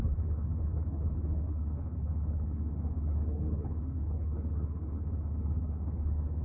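Steady low background rumble, with one brief thump just after the start.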